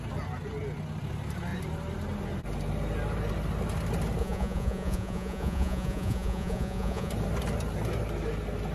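Jeep engine running steadily under load while driving over a rough dirt track, heard from on board. Its low rumble grows louder about two and a half seconds in.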